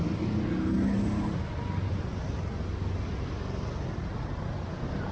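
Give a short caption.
Street traffic: motorcycle and car engines running and passing close by over a steady low road rumble.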